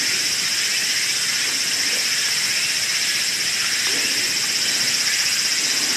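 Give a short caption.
Steady high-pitched outdoor hiss.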